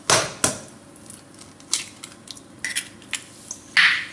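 An egg tapped twice in quick succession against the rim of a stainless steel mixing bowl to crack it. A few light knocks follow, then a louder knock with a brief ring from the bowl near the end.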